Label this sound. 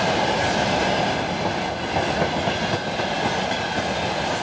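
freight train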